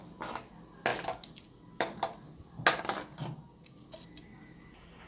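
A cooking utensil clinking and scraping against a metal wok in irregular knocks while Coke is stirred into sautéed garlic and onion. The knocks thin out near the end.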